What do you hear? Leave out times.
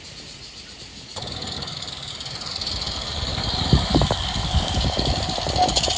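Small live-steam garden-railway locomotive running toward the listener.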